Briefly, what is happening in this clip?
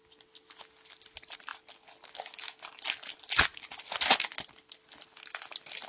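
Foil wrappers of Panini Select soccer card packs crinkling and tearing as they are ripped open and handled, a run of sharp crackles in clusters with a couple of brief quieter spells.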